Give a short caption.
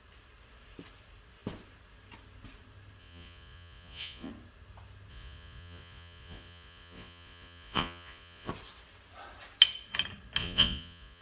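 Socket wrench working the rear axle castle nut of a 1979 VW Super Beetle, held by a hub tool bolted to the brake drum: scattered metallic clicks and clanks as the nut is tightened.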